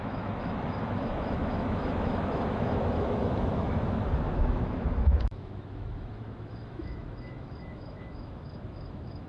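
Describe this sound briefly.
A police SUV driving past.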